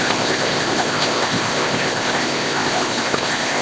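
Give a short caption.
Small waterfall: a thin stream of water running down a rock face and splashing onto the stones below, a steady rushing hiss.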